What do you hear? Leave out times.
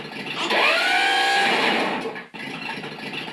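Mattel Ultimate Justice League Batmobile remote-control toy's motors whirring as it shifts into off-road mode and lifts its body.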